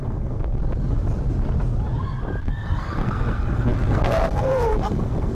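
Wind buffeting the microphone over the steady rumble of a mine-train roller coaster ride. From about one and a half seconds in, wavering high cries slide up and down over it.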